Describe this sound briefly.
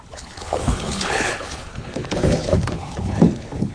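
Handling sounds in a plastic fishing kayak while a hooked bass is played and the landing net is grabbed: rustling and bumping of gear against the hull.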